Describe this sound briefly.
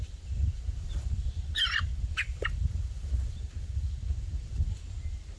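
Cornish cross broiler chick giving loud, shrill distress calls while it is held and handled.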